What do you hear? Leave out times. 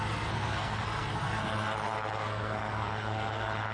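Large twin-turbine Airbus (Eurocopter) AS332 Super Puma helicopter running on the ground.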